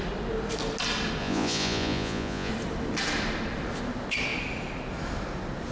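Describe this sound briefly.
Canne de combat canes striking during a bout.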